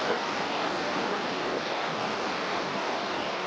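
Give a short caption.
Rough, storm-driven sea breaking over a rocky shore: a steady, unbroken rush of surf and churning white water.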